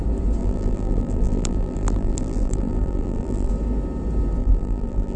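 Cabin noise of an Airbus A320neo taxiing: a steady low rumble of the engines at taxi power, with a faint steady whine and a few light clicks.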